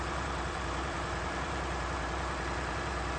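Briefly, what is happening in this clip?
Truck engine idling steadily, heard close up from underneath.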